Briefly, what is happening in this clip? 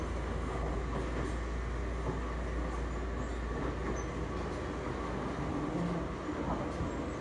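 Running noise heard inside the passenger saloon of a Toyama Chiho Railway 20020-series electric train, the former Seibu 10000-series New Red Arrow, moving at speed: a steady low drone of traction motors and wheels on rail, with scattered clicks and a little wheel squeal. The bogies and motors were reused from the retired original Red Arrow, which makes the motor noise and sway unusually strong for this train.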